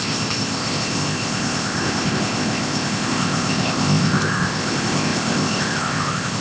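A road vehicle's engine rumbles past, swelling around the middle and easing off again, over a steady outdoor background hiss.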